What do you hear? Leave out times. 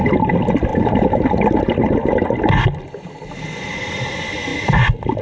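Scuba diver breathing through a regulator underwater.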